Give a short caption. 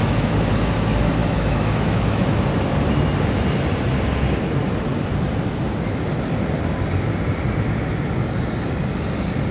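City road traffic: a steady low rumble of vehicles passing.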